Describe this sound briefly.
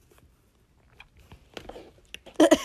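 Fabric storage drawer rustling and scraping as it is jostled about with a cat lying in it, in short scattered crackles.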